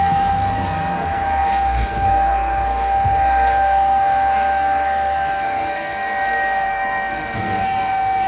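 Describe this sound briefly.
Skyjack scissor lift raising its platform, giving a steady high whine.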